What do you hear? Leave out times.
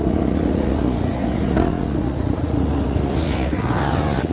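Sport quad (ATV) engine running under throttle, heard from on the machine.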